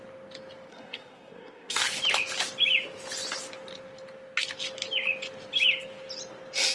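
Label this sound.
bird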